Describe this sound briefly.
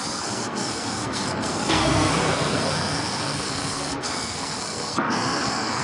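Aerosol spray paint cans with wide fat caps hissing in spurts of varying length as graffiti is sprayed.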